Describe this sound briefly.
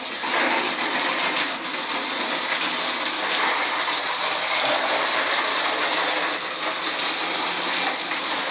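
Small homemade wheeled robot driving about: its geared drive motors whirring steadily, with scattered small clicks and rattles.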